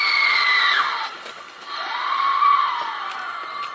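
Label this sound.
train horn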